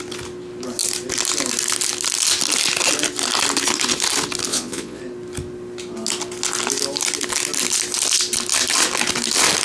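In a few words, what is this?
foil wrapper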